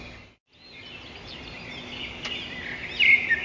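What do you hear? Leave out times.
Birds chirping in spells of quick, high calls over a faint steady hum.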